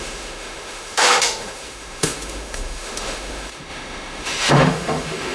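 Knocks and clatter of a plastic hose fitting being loosened and handled against the metal back panel of a washing machine: a few sharp clicks, the loudest clatter about a second in, another near the end.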